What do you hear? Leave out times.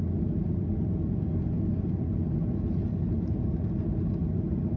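Boeing 737-800's CFM56-7B turbofan engines and airflow heard inside the passenger cabin as a loud, steady, deep drone that does not change.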